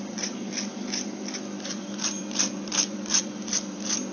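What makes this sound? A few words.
fried fritter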